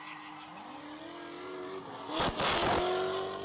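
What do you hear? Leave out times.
Drift cars' engines held at high revs while sliding, with tyre squeal.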